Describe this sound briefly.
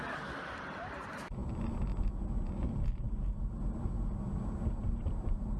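Outdoor street noise with people's voices in the background.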